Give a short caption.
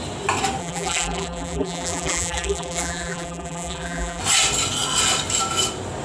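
Metal spatula and frying pan clinking and scraping against a metal cooking pot as fried koi fish are slid into the curry gravy and moved about, in scattered short knocks.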